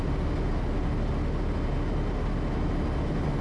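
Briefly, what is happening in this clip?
Quest Kodiak's Pratt & Whitney PT6A turboprop engine and propeller at takeoff power during the takeoff roll: a steady drone with a low hum.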